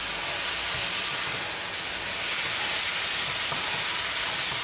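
Leafy greens and tomatoes sizzling as they fry in a non-stick wok while being stirred with a spatula. A steady hiss swells a little about halfway through.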